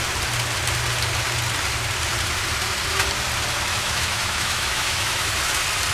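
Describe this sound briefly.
Model freight train running on layout track: the steady whir and rattle of many wheels on the rails, with a low hum from the locomotives' motors.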